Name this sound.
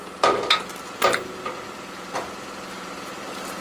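impact wrench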